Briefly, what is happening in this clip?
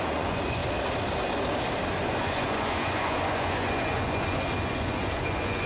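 Airbus A320's twin jet engines spooling up for takeoff.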